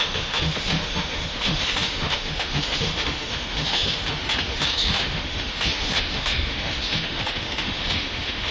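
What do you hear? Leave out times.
Steam locomotive number 3658 passing, with a steady hiss of steam over a rhythmic exhaust beat, and many sharp clicks of the train running over the rails.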